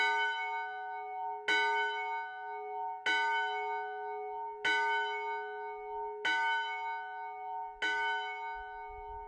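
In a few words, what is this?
church bell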